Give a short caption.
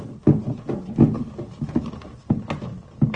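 A microfiber cloth being dunked, sloshed and squeezed in a bucket of soapy water: rapid wet sloshing and squishing in two long bouts.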